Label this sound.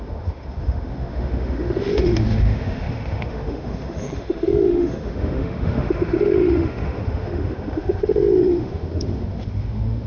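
pigeon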